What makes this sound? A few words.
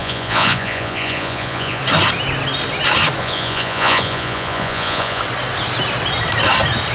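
chainsaw file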